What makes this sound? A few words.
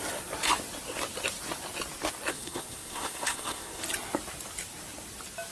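chewing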